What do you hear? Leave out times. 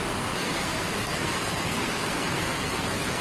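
Steady sound of a shallow, rocky river flowing over and around boulders.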